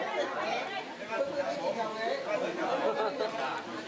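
Several people talking at once around a group seated together: overlapping, unintelligible chatter of mixed voices.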